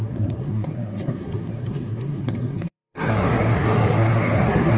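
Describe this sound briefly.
Car cabin noise while driving at highway speed: a steady low engine and tyre rumble.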